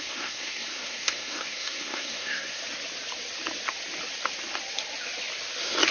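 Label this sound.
eating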